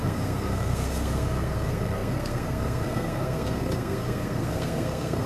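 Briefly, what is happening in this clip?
A steady low rumbling drone, with a few faint clicks.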